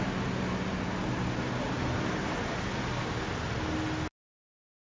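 Road traffic in a jam: the engine of a coach close by and of queued cars running steadily, with a few low steady tones over an even noise. The sound cuts off suddenly about four seconds in.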